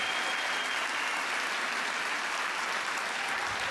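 Audience applauding: a steady wash of many hands clapping that slowly dies down.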